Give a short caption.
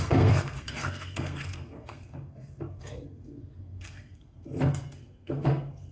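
Spatula stirring and scraping through a thick prawn-and-jackfruit curry in a metal kadai, knocking against the pan in short, irregular bursts.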